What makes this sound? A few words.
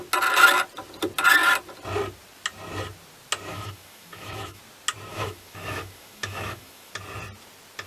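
lathe and file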